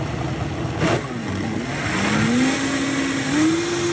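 High-speed countertop blender switched on and running loud, churning a liquid mix of cooked egg whites and coconut milk. Its motor whine climbs in pitch in two steps, the second about three and a half seconds in, as it comes up to speed, then holds steady.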